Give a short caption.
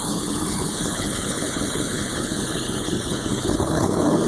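A freshly installed 4.7-litre V8 in a Dodge Durango running steadily on its first run after the swap, heard close up at the front of the engine.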